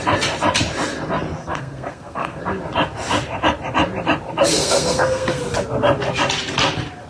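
A dog panting close by: a run of quick, faint breaths.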